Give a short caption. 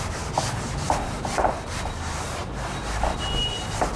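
Wooden-backed duster rubbing across a chalk blackboard in repeated wiping strokes, erasing the chalk.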